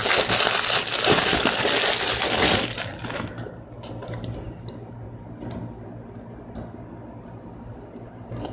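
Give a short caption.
Clear plastic shrink wrap crinkling loudly as it is pulled off a plastic water bottle.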